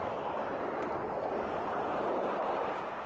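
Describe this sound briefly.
Engine roar of a formation of aircraft flying overhead.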